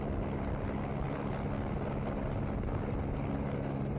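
Helicopter running steadily, with a constant engine and rotor drone and a haze of wind noise. Near the end it cuts to a different, steady engine note.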